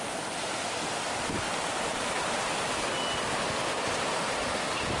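High-tide surf washing up a boat ramp and spilling across the pavement: a steady rush of water that grows slightly louder.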